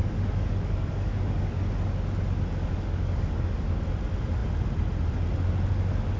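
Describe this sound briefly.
Radial engines of a 1929 Ford Tri-Motor running in a steady low drone, heard from inside the cabin as the plane comes in to land.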